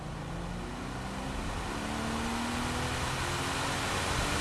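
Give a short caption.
Daimler Double Six's 5.3-litre pre-HE Jaguar V12 accelerating hard, its exhaust note heard from outside the car.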